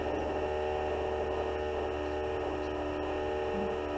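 Steady machine drone from construction work: a constant hum made of several held tones that do not change in pitch.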